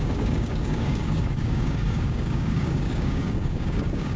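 Motorcycle tricycle moving along a rough dirt road, heard from inside the sidecar: a steady, loud, low rumble of engine and road noise.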